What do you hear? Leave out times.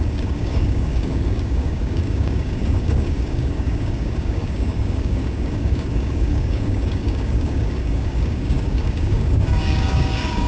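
Diesel locomotive engines running with a loud, steady low rumble.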